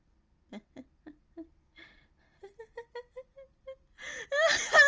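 A woman's voice laughing in character as a gloating villain: short, soft chuckles that climb in pitch, breaking into loud laughter about four seconds in.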